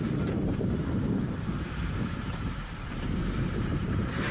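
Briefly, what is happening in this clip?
A UAZ Patriot's engine working under load as the SUV tries to climb out of a ditch it is stuck in, with heavy wind noise on the microphone.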